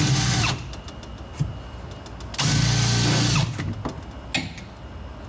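Cordless drill boring a hole through a fiberglass body panel. It runs until about half a second in, then again from about two and a half to three and a half seconds in, with light clicks and knocks between.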